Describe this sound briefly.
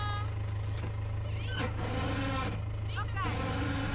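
A motorhome's engine running low and steady as the vehicle crawls past at walking pace, with voices calling out over it.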